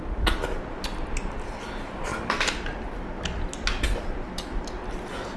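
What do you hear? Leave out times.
Eating by hand from steel plates of snail curry: snail shells clicking and scraping against the metal, and snails being sucked from their shells, heard as many scattered sharp clicks and short sucking noises.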